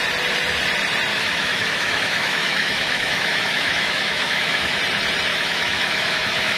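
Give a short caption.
Home-made vertical bandsaw sawmill running steadily, its band blade cutting lengthwise through a waru gombong log to make planks.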